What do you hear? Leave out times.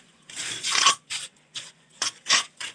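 Steel trowel scraping and scooping wet cement mortar off a pile and a mortar board, in irregular short scrapes and knocks.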